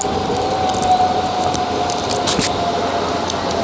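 Light metallic clicks and scrapes of a screwdriver working the screw on the sheet-metal terminal cover plate of a swamp cooler motor. A steady thin whine sounds underneath.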